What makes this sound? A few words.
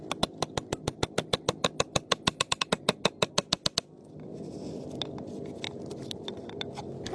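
hammer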